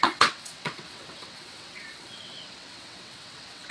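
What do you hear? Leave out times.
Kitchenware knocking and scraping.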